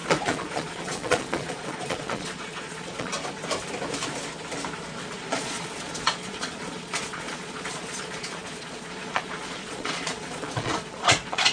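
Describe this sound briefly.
Dishes and utensils clinking and knocking at irregular intervals, over a faint steady hum.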